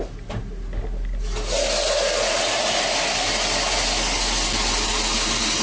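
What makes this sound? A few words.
water tap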